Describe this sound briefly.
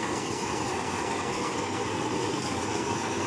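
Tractor-driven maize thresher running steadily, threshing cobs fed into its hopper: a loud, even mechanical din with the tractor engine under it.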